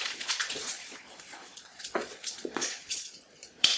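Plastic shrink wrap being torn and peeled off a cardboard box by hand: irregular crinkling and rustling, with a sharp snap a little before the end.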